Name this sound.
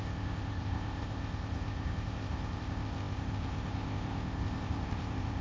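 boat motor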